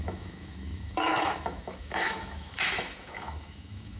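Metal slotted spoon scooping fried almonds, cashews and walnuts in a stainless steel frying pan: a short rattle of nuts about a second in, then two sharp metal clinks a little over half a second apart.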